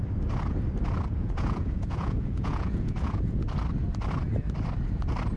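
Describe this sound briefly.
Thoroughbred gelding galloping on turf.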